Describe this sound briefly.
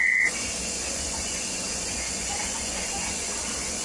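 Constant steady hiss.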